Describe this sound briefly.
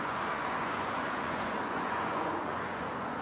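Steady road traffic noise as a Volvo FH articulated lorry carrying a Foxhound patrol vehicle on a low-loader trailer passes close by among cars and vans, its tyres hissing on the road.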